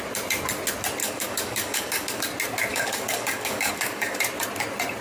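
Eggs being whisked in a steel bowl with a metal utensil: quick, even clinks of metal on the bowl, about six or seven a second.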